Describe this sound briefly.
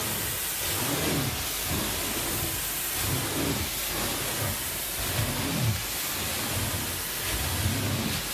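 Steam carpet cleaner's wand running: a steady loud hiss as it sprays and draws across the carpet, with irregular low thumps underneath.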